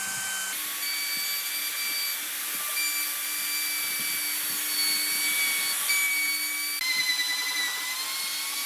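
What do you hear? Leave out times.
Electric plunge router running at high speed and cutting into a pine board: a high motor whine over the rasp of the bit in the wood.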